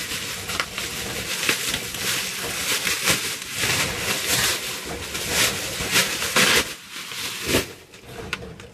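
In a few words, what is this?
packaging wrap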